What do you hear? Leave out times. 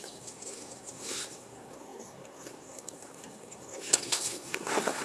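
Green Korean pine cones being set down and tossed onto a pile in dry grass and pine needles: faint rustling and light knocks of cone on cone.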